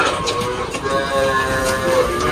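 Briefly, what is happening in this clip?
Holstein calves mooing in their pens, several drawn-out calls one after another, at milk feeding time.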